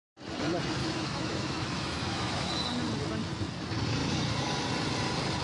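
Road traffic noise from cars and motorcycles on a city street, a steady haze that gets a little louder about four seconds in. A person's voice calls out briefly near the start.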